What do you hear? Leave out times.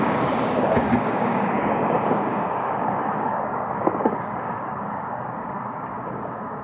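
Road traffic on a nearby street.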